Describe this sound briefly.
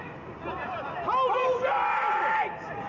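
Men shouting across a football pitch during play: scattered short calls and overlapping voices.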